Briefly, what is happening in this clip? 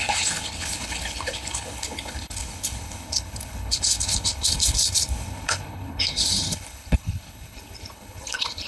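Water splashing and dripping in uneven spells.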